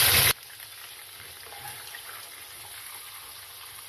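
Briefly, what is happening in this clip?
Oil sizzling faintly around beef kababs shallow-frying in a pan, an even hiss with a few small crackles.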